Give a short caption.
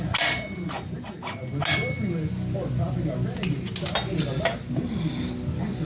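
Scattered sharp metallic clicks and clinks, some briefly ringing, as a 56 mm big-bore chainsaw cylinder is pressed and rocked on a Huztl MS660 clone crankcase; it won't seat fully with the piston at top dead centre.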